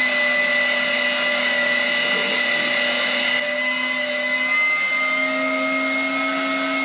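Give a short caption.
Electric meat grinder running steadily as raw chicken is fed through it, a whine that shifts slightly in pitch as the load changes.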